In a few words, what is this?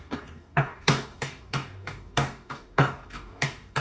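hand claps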